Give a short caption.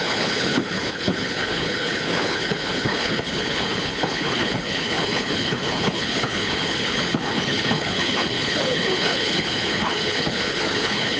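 Small steam tank locomotives moving slowly along a station platform, heard from aboard: continuous rattling and clanking of the engines and their wheels on the rails, with steady high tones throughout.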